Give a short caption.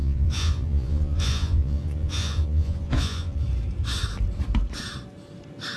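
A cyclist breathing hard from the effort of a steep hill climb.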